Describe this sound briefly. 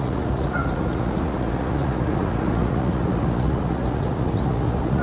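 Outdoor ambience: a steady low rumble with scattered short bird calls and chirps.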